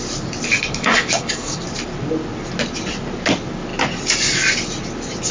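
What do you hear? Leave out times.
Hands handling trading cards and clear plastic card holders: scattered light clicks and taps with brief rustles and scrapes of plastic.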